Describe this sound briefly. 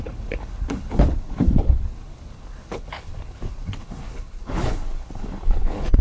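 Scattered knocks and thumps.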